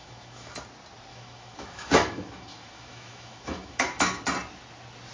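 Utensils knocking and clinking against cookware and dishes: a light knock about half a second in, a loud knock about two seconds in, then a quick run of four knocks near the end.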